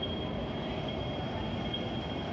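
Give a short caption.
MTR M-Train electric multiple unit running on the track: a steady rumble with a thin, steady high-pitched tone over it.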